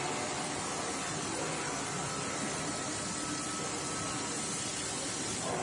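Steady industrial din of a steel pipe induction heat treatment line running, a hissing noise spread evenly across all pitches, with a faint steady high whine over it.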